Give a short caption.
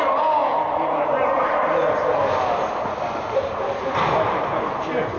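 Reverberant, overlapping chatter of several hockey players' voices echoing in an ice rink, with occasional sharp knocks and bangs scattered through it.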